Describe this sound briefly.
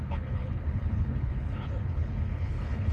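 Steady low rumble of a car on the move, heard from inside the cabin, with faint voices now and then.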